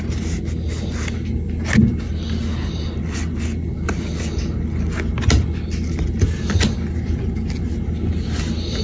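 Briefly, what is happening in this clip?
Baseball cards being thumbed through by hand: card stock sliding and rustling against the stack, with scattered sharp taps and clicks as cards are moved and set down on a wooden desk, over a steady low hum.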